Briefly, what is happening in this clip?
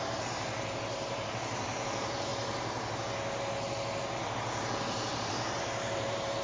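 A gravity-feed HVLP spray gun hissing steadily as it sprays paint onto a car's side panels.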